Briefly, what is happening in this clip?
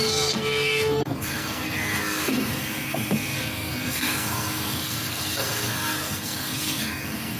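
A small electric motor hums steadily.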